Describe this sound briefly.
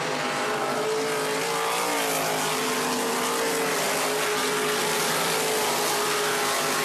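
A field of RaceSaver sprint cars racing on a dirt oval: several V8 engines running at speed together in a steady, loud drone whose pitch wavers slightly up and down.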